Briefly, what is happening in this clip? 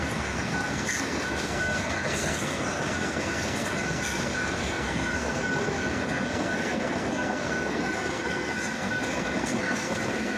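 Freight train of tank cars rolling steadily through a grade crossing, wheels clicking over the rail joints. The crossing warning bell rings steadily as a high tone over the rumble.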